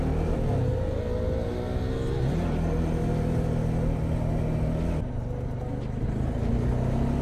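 Bajaj Dominar 400's single-cylinder engine pulling hard as the motorcycle accelerates through the gears, heard from the rider's seat. Its note rises, dips briefly at a gear change about five seconds in, then climbs again, with wind noise underneath.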